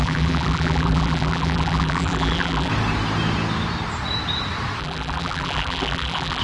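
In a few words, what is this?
engine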